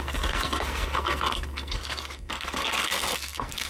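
Plastic wrapping on a packet of Jaffa Cakes crinkling and crackling as it is handled and opened. The crinkling is irregular, and there is a denser burst of it near the end.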